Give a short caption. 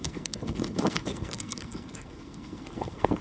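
Irregular clicks and knocks with crunching snow as a ski tourer moves about in deep snow, handling his skis and poles.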